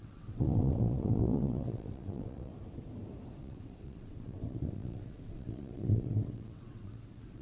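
Thunder rumbling: a long peal that starts suddenly about half a second in and fades over a couple of seconds, then rolls again with a shorter swell about five and a half seconds in.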